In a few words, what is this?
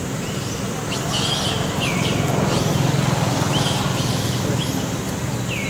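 bird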